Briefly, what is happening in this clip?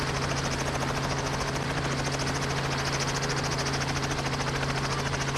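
Tour helicopter running close by, its turbine and rotor a steady drone.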